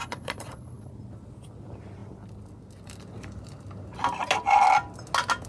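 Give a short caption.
Light metallic clicks and clinks as small tinplate Mamod toy steam traction engines are handled and set down.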